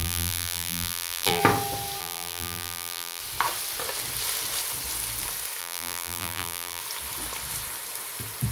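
Chopped onions frying in hot oil in a pot: a steady sizzle. A sharp knock about one and a half seconds in rings on for about two seconds, and a second knock comes near four seconds.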